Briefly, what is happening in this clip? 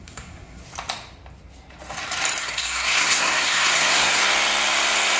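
Electric hammer drill boring a hole through ceramic tile into a masonry wall.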